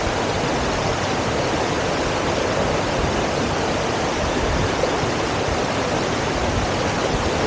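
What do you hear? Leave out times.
Shallow rocky stream rushing steadily, heard from just above the water: an even, unbroken wash of flowing-water noise.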